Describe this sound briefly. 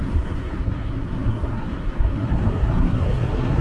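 Honda BeAT scooter's small engine running under way, heard over the rush of wind and road noise, with the engine tone rising slowly as it picks up speed.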